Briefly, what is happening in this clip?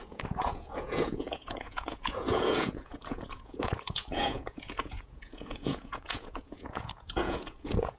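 Close-miked eating: a person biting, chewing and slurping spicy sauced food with chopsticks, in uneven wet, crunchy bursts and several louder bites or slurps along the way.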